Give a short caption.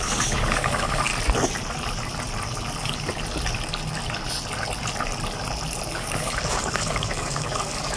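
Chicken pochero stew simmering in a pan: the sauce bubbles steadily with many small pops.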